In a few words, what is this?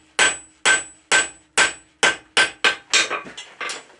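blacksmith hammer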